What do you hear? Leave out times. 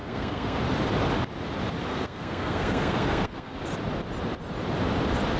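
Chest-to-head-high typhoon swell breaking on the beach.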